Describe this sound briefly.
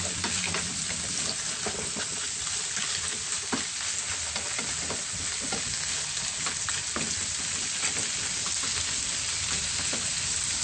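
Oil sizzling steadily in a frying pan of sautéing crabs, squash and yardlong beans, stirred with a wooden spatula, with scattered clicks of the spatula against the pan.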